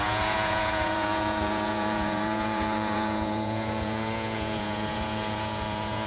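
Gas-powered ice auger's two-stroke engine running steadily at high speed as the auger bit bores into lake ice.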